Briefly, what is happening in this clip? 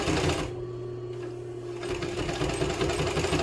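Walking-foot leather sewing machine stitching through two layers of leather in two short runs at slow speed.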